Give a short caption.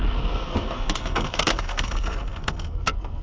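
An explosion.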